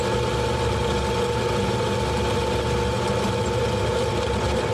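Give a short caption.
Benchtop drill press running with a spiral-flute step drill (Unibit) boring a hole through steel flat bar: a steady motor hum with a high whining tone over it.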